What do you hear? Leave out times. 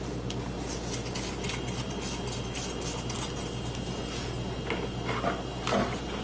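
Small plastic parts being handled and clicked together as an LED video light is fitted onto a phone grip's mount: faint rubs and ticks.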